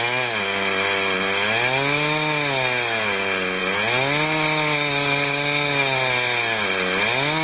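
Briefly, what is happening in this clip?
Husqvarna two-stroke chainsaw at full throttle ripping lengthwise along the grain of a large log.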